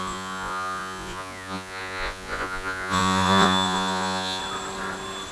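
Hyperion brushless outrunner motor spinning an APC 8x3.8 slow-fly propeller on a small RC aerobatic plane, a steady whine. About one and a half seconds in, the pitch slides down and dies away as the throttle comes off. A few light clicks follow, then the whine comes back abruptly at about the halfway point and slowly fades.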